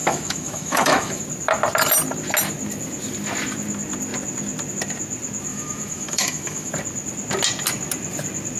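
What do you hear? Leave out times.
Metal hand tools clinking and clattering during car repair work: scattered sharp clicks and knocks.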